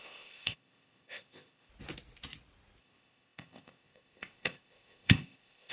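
Scattered sharp metallic clicks and taps as a socket is set on and turns the terminal nuts of a Model T trembler coil's wooden box. The loudest clicks come about half a second in and again just past the middle.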